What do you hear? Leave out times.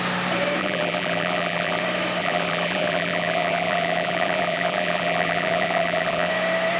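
Milling machine's Z-axis express (rapid) feed running through a bevel gear and timing belt: a steady hum with a whine that slowly rises in pitch.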